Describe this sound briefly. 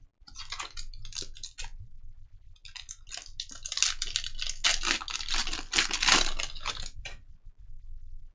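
Trading card packs and cards being handled.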